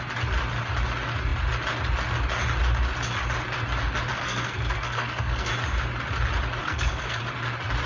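Numbered balls tumbling and rattling inside a hand-cranked wire bingo cage as it is turned, a continuous clatter of small clicks.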